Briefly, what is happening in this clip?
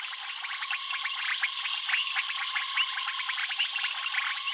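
Dense night chorus of frogs and insects: steady high-pitched trilling over rapid, continuous clicking.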